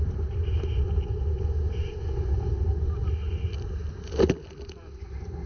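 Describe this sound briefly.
Wind buffeting the camera's microphone in a constant low rumble over rushing water as a Hobie Cat 16 catamaran sails at speed through chop. Sharp slaps of spray hit the camera several times.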